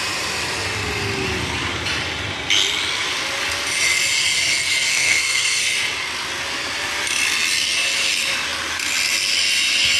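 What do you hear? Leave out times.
Handheld corded angle grinder grinding a steel frame: a loud, hissing rasp of the disc on the metal that swells and eases repeatedly, with the motor's faint whine underneath.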